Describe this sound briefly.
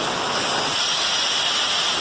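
Angle grinder with a cutting disc cutting through perforated sheet metal from a washing-machine spin drum.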